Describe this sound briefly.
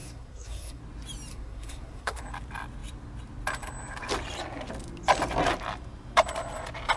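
Traxxas Stampede 4x4 VXL electric RC monster truck crawling over rocks and loose pebbles: its brushless motor whines in short spurts.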